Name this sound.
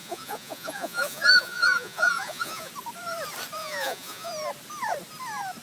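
puppy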